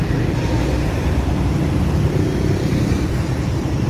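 Steady noise of road traffic, a continuous low hum of passing vehicles with no sudden events.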